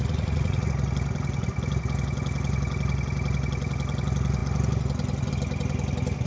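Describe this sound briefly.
Benelli Patagonian Eagle 250 V-twin idling steadily, loud through a split left-and-right exhaust.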